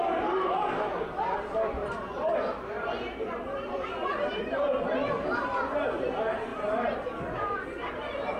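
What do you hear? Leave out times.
Crowd chatter: many voices talking over one another at once, with no single clear speaker, in the echo of an indoor pool hall.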